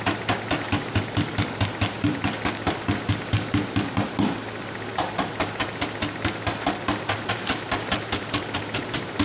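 Flat bristle brush loaded with oil paint tapping against a stretched canvas, about four to five soft taps a second, dabbing in dark foliage. The taps grow softer about halfway through.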